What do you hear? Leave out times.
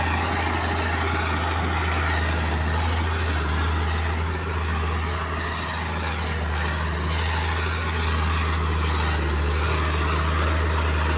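Heavy diesel earthmoving machinery running steadily under load, with a low, even engine sound throughout.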